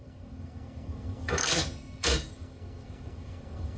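Rifle bolt pushed forward over a cartridge: a metallic slide about one and a half seconds in, then a sharp clack as the bolt closes and locks, chambering the round. A steady low hum runs underneath.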